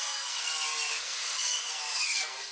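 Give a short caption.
Angle grinder with a cup wire wheel scrubbing surface rust and paint off steel rocker panel and underbody, its whine rising and falling as the wheel is pressed on and eased off.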